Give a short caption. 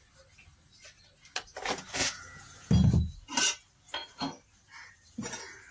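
Steel spoon and kitchen utensils clinking and tapping against an aluminium pot as salt is spooned into the water.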